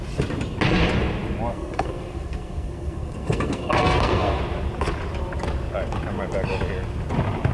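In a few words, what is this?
handball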